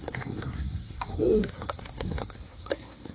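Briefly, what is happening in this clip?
Footsteps on grass, a run of irregular soft knocks, from someone walking while filming.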